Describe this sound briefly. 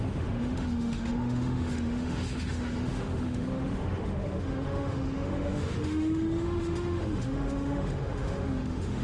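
Rally car engine heard from inside the cabin at speed, its revs rising and falling again and again, over a constant rumble of tyres on a gravel road.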